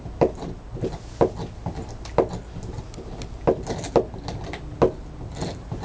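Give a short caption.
Bernese Mountain Dog puppy gnawing on a pig bone.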